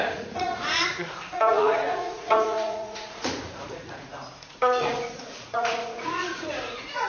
Pupils are for violin tuning, Zoom H6